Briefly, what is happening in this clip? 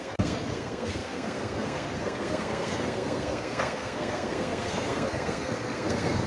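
Typhoon-force wind and driving rain: a loud, continuous roar with gusts buffeting the microphone, broken by a few sharp knocks.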